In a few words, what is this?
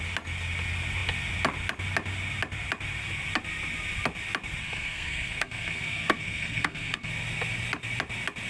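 chisel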